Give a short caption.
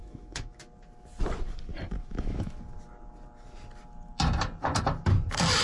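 Handling knocks and clatter on a sheet-metal furnace cabinet.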